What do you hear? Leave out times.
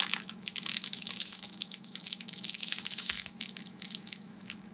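Clear protective plastic film being peeled off a mirror-finish keyboard case panel, crackling and crinkling.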